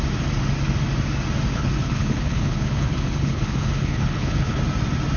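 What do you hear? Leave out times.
Helicopter in flight heard from inside the cabin: a steady drone of rotor and engine with a low hum that stays level throughout.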